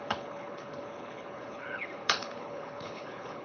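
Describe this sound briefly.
Sharp clicks and taps as deco mesh is handled and pressed flat on a glass-topped craft table.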